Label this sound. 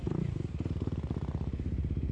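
dirt bike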